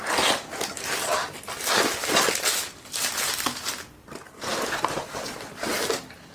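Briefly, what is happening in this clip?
Cardboard boxes and plastic bags being handled and unpacked: irregular crinkling and rustling, with a few sharper knocks.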